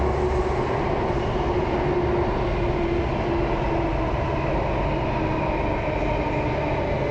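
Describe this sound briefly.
Underground MRT train running between stations, heard from inside the carriage.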